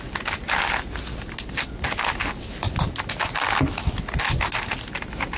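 Layers of a large 8x8x8 Rubik's cube being turned by hand: irregular plastic clicks and scraping as the pieces slide and snap into place, several a second.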